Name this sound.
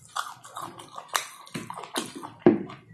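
chewing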